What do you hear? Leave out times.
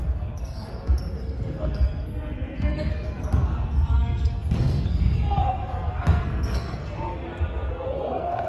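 A basketball bouncing on a wooden court during play, with players' voices calling out, echoing in a large sports hall.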